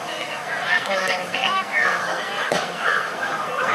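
Several high voices calling and shouting across a soccer field, with a single sharp thump of a soccer ball being kicked a little past halfway.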